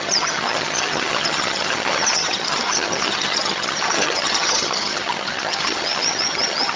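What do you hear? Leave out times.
Fast river water rushing over rapids in a steady roar of water, with a few sharp splashes.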